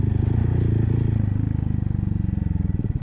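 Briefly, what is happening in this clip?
Honda Monkey 125's single-cylinder four-stroke engine running steadily at low speed.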